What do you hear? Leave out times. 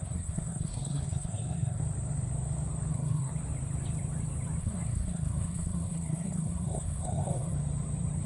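Three short, soft cooing calls, spread out, over a steady low rumble and a steady high hiss.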